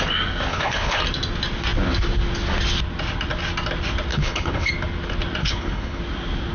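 Light metal clicks and knocks of tools and bicycle parts being handled during a road bike build, over a faint steady hum, with a short cluster of clicks near the end.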